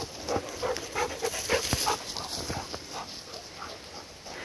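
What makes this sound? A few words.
dog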